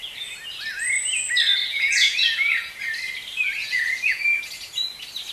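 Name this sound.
bird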